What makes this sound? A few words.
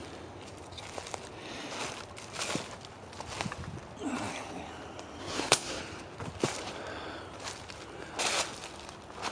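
footsteps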